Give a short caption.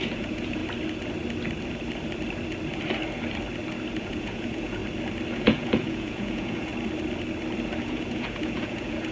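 Steady low room hum with a few light taps and clicks of tarot cards being handled on a table.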